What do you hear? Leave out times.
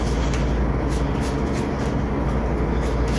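Sleeved trading cards handled on a cloth playmat: a few light taps and slides.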